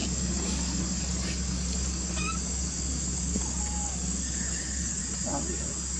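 Steady, high-pitched insect chorus buzzing without a break, with a few faint short chirps here and there.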